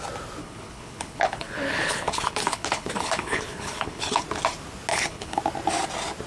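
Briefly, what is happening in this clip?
Wooden stir stick scraping and tapping inside a clear plastic cup, working out the last of the resin: a faint run of short clicks and scrapes.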